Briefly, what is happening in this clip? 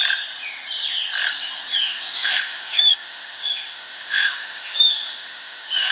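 Channel-billed toucan (ariel form) croaking.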